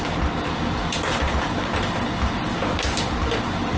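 A kitten swatting a plastic tower-of-tracks cat toy: the ball rolls and rattles around the plastic track rings, with a few sharp clicks, the clearest about a second in and about three seconds in.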